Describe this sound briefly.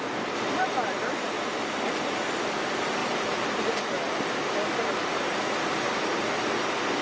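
Loud, steady rushing noise of refinery plant machinery, unchanging throughout, with faint voices under it.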